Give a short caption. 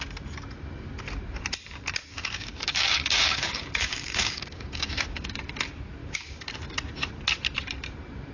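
Plastic and die-cast toy cars clicking and clattering against one another and against a cardboard box as a hand rummages among them, with stretches of scraping rustle now and then.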